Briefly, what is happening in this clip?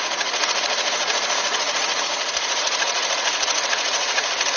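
Restored Toyota model 5001 electric sewing machine running steadily at speed, its needle stitching rows of decorative stitches through a fabric test piece, with a fast, even mechanical chatter.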